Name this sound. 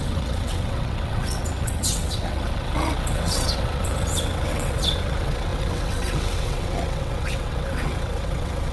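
engine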